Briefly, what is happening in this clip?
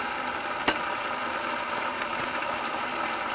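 Soya chunks and onions frying in a sauce of soy sauce, tomato sauce and vinegar in a steel wok, a steady sizzle.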